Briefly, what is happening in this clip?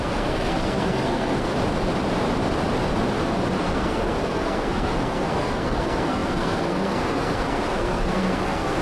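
Ocean surf breaking and washing up the sand around the pier pilings.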